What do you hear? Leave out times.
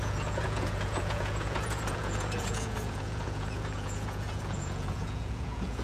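Heavy diesel engine of construction machinery running steadily.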